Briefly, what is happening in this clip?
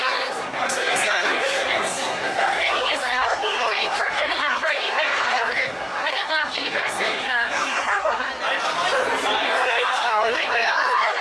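Speech: people talking quickly back and forth, with chatter in the room behind them.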